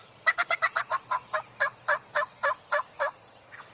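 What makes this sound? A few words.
turkey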